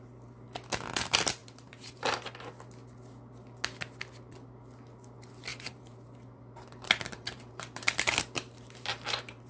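A deck of oracle cards being shuffled by hand in several short bursts of riffling and rustling, with pauses between, over a steady low hum.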